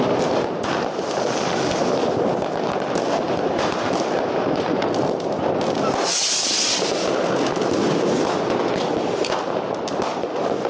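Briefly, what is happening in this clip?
Fireworks: ground fountains spraying sparks, with dense, continuous crackling and popping and many firecrackers going off.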